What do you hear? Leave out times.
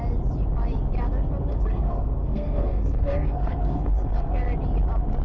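Loud, steady low rumble of road and engine noise inside a moving car's cabin, with a voice talking over it through most of the stretch.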